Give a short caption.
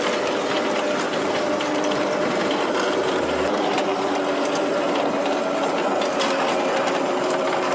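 Homemade ride-on miniature train running along its steel track: a steady mechanical hum from the drive, with scattered clicks and clatter of the wheels on the rails.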